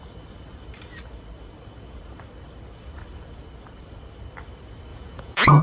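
Crickets chirping steadily and faintly in a high, continuous trill. Near the end comes a brief loud sudden sound, an edited-in effect, and then silence.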